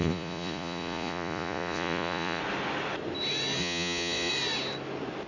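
Cordless drill running in steady bursts, its motor whirring, with a higher-pitched whine that rises, holds for about a second and a half and falls away near the end.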